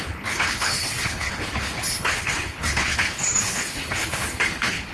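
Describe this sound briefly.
JR Freight Koki container wagons rolling past as the freight train pulls out of the yard: wheels clacking and knocking over rail joints and points in a steady stream.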